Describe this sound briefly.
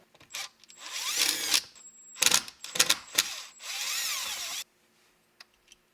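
Tool work on the rear air-spring top mount nuts: several bursts of a small power tool whirring with a wavering pitch, along with rustling and clatter.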